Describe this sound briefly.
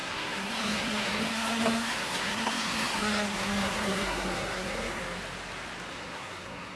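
A motor vehicle driving past on a wet city street: tyre hiss and engine hum build up and fade away, the hum dropping slightly in pitch as it goes by.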